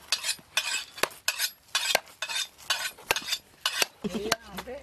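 Knives chopping raw pork on a wooden log block: quick, irregular strikes, about three or four a second, with scraping of blade on meat in between.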